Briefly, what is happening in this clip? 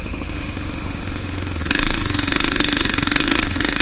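Sport quad's engine revving hard and wavering in pitch as it is ridden fast over a dirt track.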